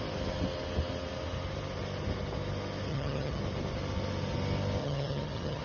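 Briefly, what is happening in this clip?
Stand-up scooter motors whining while riding, the pitch rising and falling with speed, over steady wind and road noise.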